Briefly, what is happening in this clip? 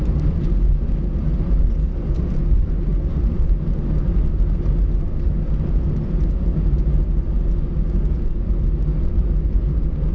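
Steady low rumble of an Airbus A321 airliner heard from inside the cabin as it taxis on its jet engines, with no spool-up or change in pitch.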